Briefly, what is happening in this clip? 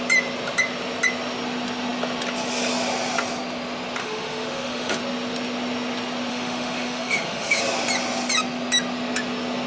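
Hand work on a car's throttle body.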